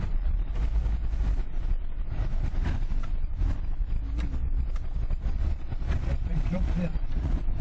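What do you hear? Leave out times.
Off-road 4x4 engine running under load, heard from inside the cab as a loud steady low rumble, with frequent knocks and rattles as the vehicle jolts through muddy ruts.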